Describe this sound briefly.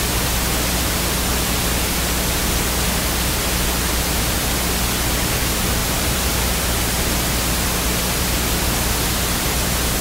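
Steady static hiss with a low electrical hum beneath it and no voice: the sound from the pulpit has dropped out of the recording, leaving only the audio line's noise.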